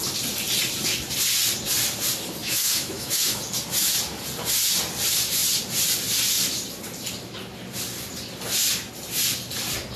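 Broom scrubbing a wet concrete floor in repeated swishing strokes, about one to two a second, with a brief pause about seven and a half seconds in.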